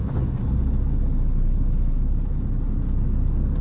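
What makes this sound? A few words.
truck engine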